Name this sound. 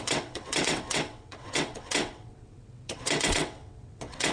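typewriter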